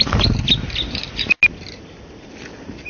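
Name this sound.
finch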